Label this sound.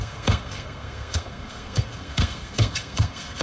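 knock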